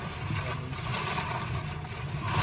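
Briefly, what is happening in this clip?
Storm noise heard from inside a car as a tornado passes nearby.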